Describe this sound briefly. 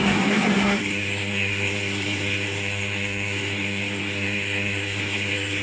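Three-phase Hotpoint washing machine induction motor switched on from single-phase mains through a 4 microfarad capacitor.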